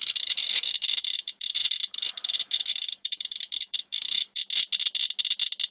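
Inspector EXP+ Geiger counter chirping on every detected count, a fast irregular stream of short high beeps at about 37 counts a second. The rate is the sign of a radiation level some 65 times normal background in the rain-swipe sample.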